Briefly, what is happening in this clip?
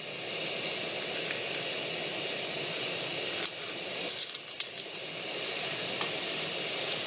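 Single-burner gas stove (SOTO ST-301) hissing steadily under a pot of simmering motsu-nabe broth.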